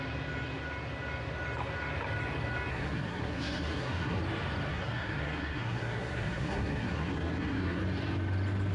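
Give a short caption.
Metra F40PH-3 diesel-electric locomotive (EMD 645 two-stroke V16) working hard as it pushes a commuter train out of the station, a deep steady engine drone.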